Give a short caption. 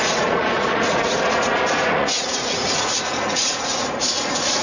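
A single sabre being swung through a kung fu form: the blade swishing and its large cloth flag flapping and snapping, with many sharp cracks and scuffs from quick footwork on asphalt.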